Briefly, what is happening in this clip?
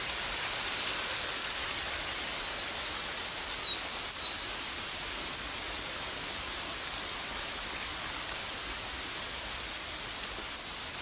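Mountain stream swollen by the previous day's rain, rushing with a loud, steady noise.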